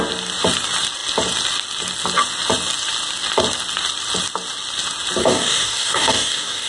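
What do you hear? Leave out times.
Onions and ginger-garlic paste sizzling in hot oil in a kadai.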